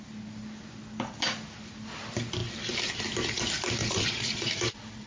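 Balloon whisk beating a wet kefir-and-egg batter in a ceramic bowl: a quick run of clicks and scrapes against the bowl starts about two and a half seconds in and stops abruptly. Before it there is a single sharp knock.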